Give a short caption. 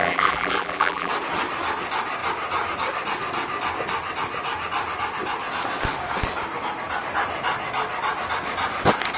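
Hunting dog panting hard and fast at a caged raccoon.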